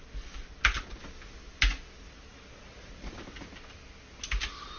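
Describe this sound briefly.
Computer keyboard keystrokes: irregular taps with short pauses as a number is typed, deleted and retyped.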